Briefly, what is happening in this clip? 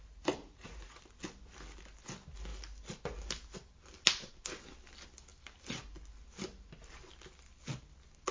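Fluffy green slime with small beads mixed in, pressed and stretched by hand, giving irregular sticky pops and crackles.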